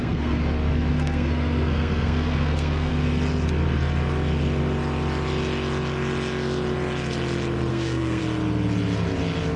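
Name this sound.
motorboat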